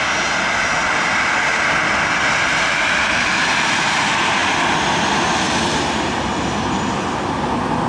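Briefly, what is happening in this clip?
Jet airliner engines running with a steady high whine over a broad rush, growing gradually louder.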